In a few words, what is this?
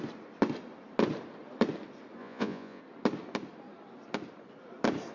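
fireworks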